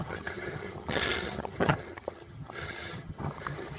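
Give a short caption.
Footsteps on loose rock and dry grass, a person walking steadily uphill over stony ground.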